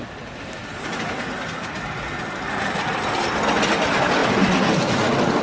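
A miniature live-steam locomotive running past with riders aboard: steam exhaust and wheels clicking on the rails, growing louder about three seconds in as it draws close.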